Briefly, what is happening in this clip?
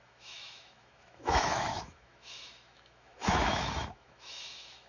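A man breathing hard while doing push-ups.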